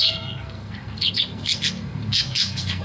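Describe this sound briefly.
Budgerigar warbling: a fast, unbroken string of short chirps, clicks and squeaks.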